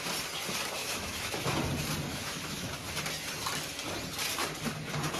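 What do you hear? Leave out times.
Refrigerator recycling line running: steady rattling and clanking of a steel chain-plate conveyor and crushing machinery, with heavy knocks now and then.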